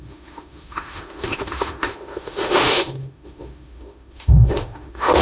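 Cardboard and plastic film rustling and scraping as a model-ship kit's backing board, loaded with wooden strips and a parts tray, is lifted out of its box. A dull thump comes about four and a half seconds in, and another knock just before the end.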